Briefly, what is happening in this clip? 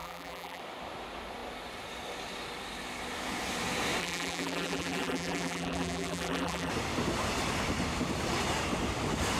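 Freight train hauled by a JR Freight EF64 electric locomotive approaching and passing, with container flatcars.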